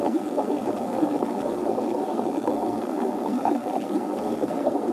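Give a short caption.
Steady, muffled rush of moving water with no breaks or distinct events.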